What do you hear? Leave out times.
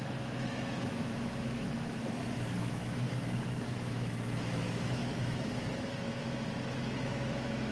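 Kubota L3608 tractor's diesel engine running steadily.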